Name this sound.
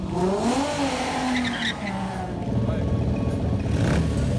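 race car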